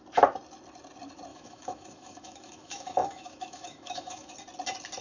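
Wire whisk beating a thin sauce in a small bowl: quick, irregular clicking and scraping of the wires against the bowl, with a few louder taps.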